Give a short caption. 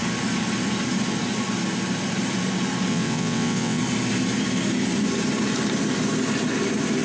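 Diesel locomotive engine running steadily as a train passes.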